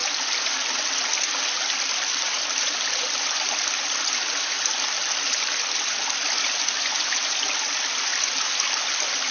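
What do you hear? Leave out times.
Mountain stream flowing: a steady, even rush of running water with no breaks or changes.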